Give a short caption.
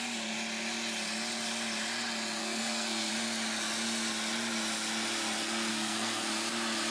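Rolls-Royce Merlin V12 aircraft engine in a modified pulling tractor, running hard at high revs under load as it drags the weight sled.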